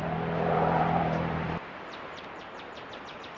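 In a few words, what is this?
engine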